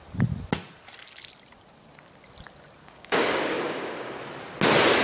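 Two firecracker (Polenböller) blasts about a second and a half apart, each a sudden bang followed by a long fading echo; the second is louder. Two faint clicks come before them.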